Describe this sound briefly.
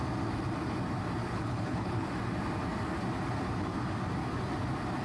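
Steady engine and airflow noise inside the cabin of a Boeing 747-400, its General Electric CF6-80C2 engines running during the descent on approach.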